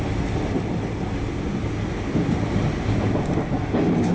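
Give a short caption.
Argo Anggrek express passenger train running along the track, heard from inside a carriage: a steady loud rumble of the wheels on the rails.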